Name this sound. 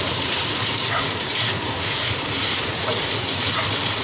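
frying pan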